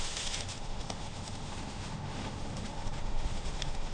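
Plastic wrap and a paper bag crinkling as a flaky layered pastry is handled, with scattered sharp crackles. A steady low rumble runs underneath.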